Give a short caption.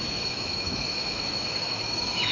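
Chorus of calling frogs and insects.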